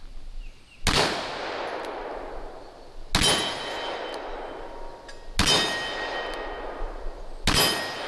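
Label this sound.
revolver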